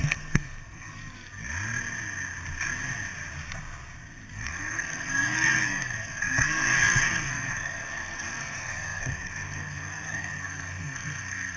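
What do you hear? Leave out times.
Snowmobile engine revving up and down again and again as the sled ploughs through deep powder snow.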